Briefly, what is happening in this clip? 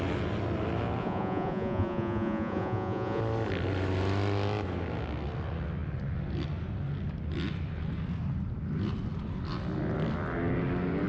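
Racing motorcycles on a dirt TT track, several engines revving up and down together, their pitch rising and falling as they go through the corners and past.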